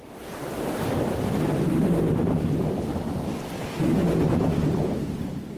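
Ocean surf breaking in two surges of rushing noise. The first builds up slowly; the second comes in suddenly about three and a half seconds in, then fades away.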